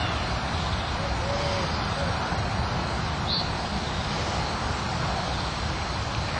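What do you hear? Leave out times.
Steady low rumble of outdoor background noise.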